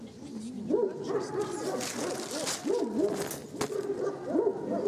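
A dog whining in repeated high, wavering cries that glide up and down, a few seconds of near-continuous whimpering.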